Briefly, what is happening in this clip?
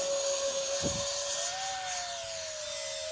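Twin electric ducted fans of a radio-controlled Me 262 jet model whining at full power on its takeoff roll and lift-off.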